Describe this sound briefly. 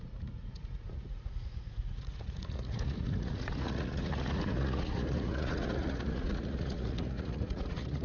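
Homemade 2x4 wooden skateboard on coarse asphalt.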